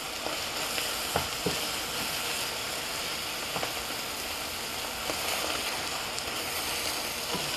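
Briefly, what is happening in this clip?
Rohu fish roe bhuna sizzling in oil in a nonstick wok while a wooden spatula stirs and scrapes it, with light clicks of the spatula against the pan.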